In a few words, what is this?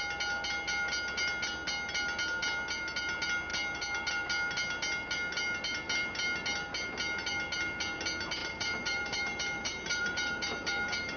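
crossing bell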